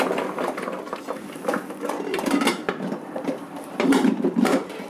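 Metal steamer pot clinking and clattering as the perforated steamer plate of momos is set in and the lid is put on, with a short run of louder clatters about four seconds in.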